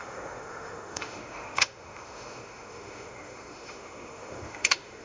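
Sharp metallic clicks from the action of a handmade side-by-side 20-gauge shotgun being handled and readied to fire: a couple of small clicks, one loud snap about one and a half seconds in, and a quick double click near the end, over steady wind and grass noise.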